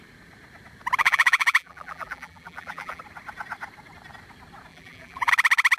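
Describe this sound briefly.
Gray treefrog calling.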